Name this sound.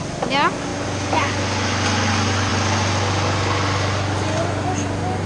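lawn mower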